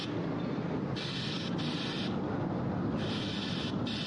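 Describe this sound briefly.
DOIT DT5214EX cylinder-bed overlock sewing machine running at speed as it sews a fabric tube: a dense, steady mechanical clatter.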